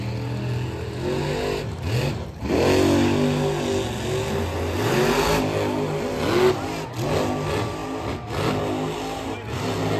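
Monster truck engine revving hard in repeated bursts, its pitch climbing and dropping as the truck pops up onto its rear wheels in a wheelie.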